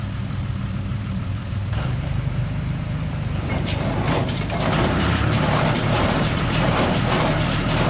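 Tractor engine running steadily while driving a John Deere 336 small square baler. About four seconds in, a rhythmic metallic clatter from the baler's working mechanism starts up and the sound grows louder.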